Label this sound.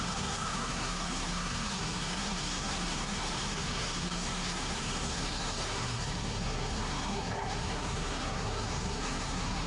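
truck engine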